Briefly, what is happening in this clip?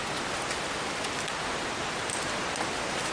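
About six faint, scattered light metal clicks as oiled steel tappets (cam followers) are handled and slid into their bores in a Skoda 105 engine block, over a low steady hiss.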